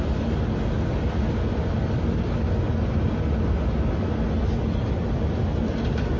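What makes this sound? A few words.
hammer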